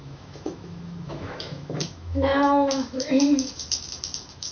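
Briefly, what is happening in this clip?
Light clicks and taps of hands handling pieces on a gaming table.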